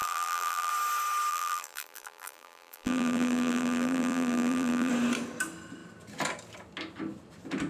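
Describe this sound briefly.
Drill press running, drilling quarter-inch holes through metal bar stock clamped in a vise: three stretches of steady running with a high whine, each starting and stopping abruptly, the first long, the last short.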